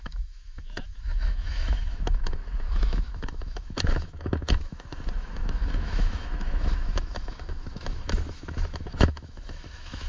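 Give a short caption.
Wind rumbling on the microphone with the hiss of skis or a snowboard sliding over snow, broken by scattered knocks and handling bumps.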